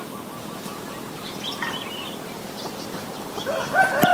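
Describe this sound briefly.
A rooster crowing.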